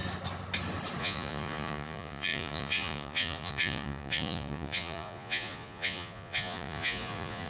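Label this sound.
truck crane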